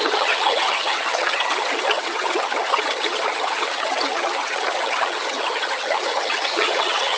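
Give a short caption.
Aquarium aeration and filtration: water bubbling and trickling steadily, with a fine crackle of small bubbles breaking at the surface.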